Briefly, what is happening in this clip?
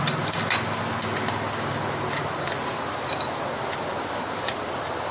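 Scattered metallic clicks and clinks of a wrench and a steel crank puller being worked into a bicycle crank arm.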